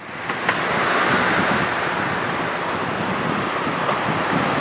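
Freight train hauled by an EF81 electric locomotive approaching: a steady rushing rumble of wheels on rail that fades in at the very start, with one sharp click about half a second in.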